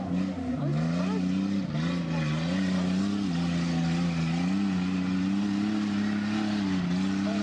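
Off-road race vehicle's engine revving hard under load as it climbs a steep muddy slope, its pitch held high with repeated dips and surges as the throttle works.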